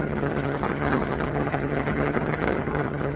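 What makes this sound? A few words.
cart wheels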